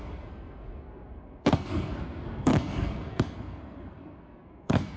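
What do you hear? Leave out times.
Aerial firework shells bursting overhead: an irregular string of sharp bangs, some single and some in quick clusters of two or three, each trailing off in echo.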